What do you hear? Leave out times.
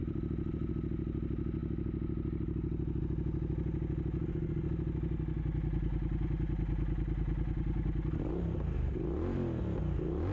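Motorcycle engine with an aftermarket exhaust muffler idling steadily.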